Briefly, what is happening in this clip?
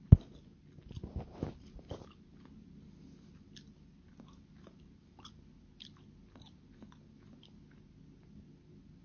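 Sharp clicks and small scraping and rubbing noises of a 1950s–60s Ulster Boy Scout pocket knife being handled, its slip-joint blades and tools worked open and shut.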